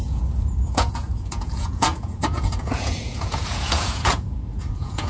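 Hinged metal panels of a Lixada folding wood stove clicking and scraping against each other as they are fitted together by hand. A few light clicks, the loudest about two seconds in, and a stretch of metal sliding on metal later on.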